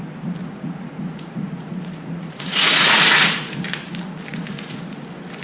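A brief rustling scrape lasting under a second, about three seconds in, from hands handling parts and tools under the motorcycle. A faint steady low hum and a few light ticks run beneath it.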